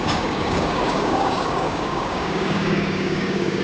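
Croydon tram moving along the platform close by, a steady rumble of wheels on rail. A sharp metallic click about a third of a second in, and a low steady hum with a fast pulse comes in about halfway.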